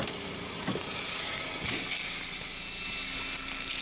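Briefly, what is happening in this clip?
Scattered knocks and rustles of handling and moving about, heard through clothing pressed over the phone's microphone.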